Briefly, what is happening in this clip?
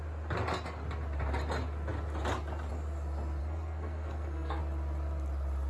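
Kobelco hydraulic excavator's diesel engine running steadily, with repeated clanks and knocks from the bucket and boom as it digs into and works a heap of soil.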